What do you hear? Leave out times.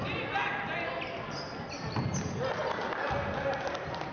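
Basketball dribbled and bounced on a hardwood gym floor, under steady overlapping chatter from spectators and players in a gymnasium.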